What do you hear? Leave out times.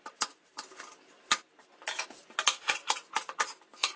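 Scissors snipping and trimming cloth: a string of short sharp clicks.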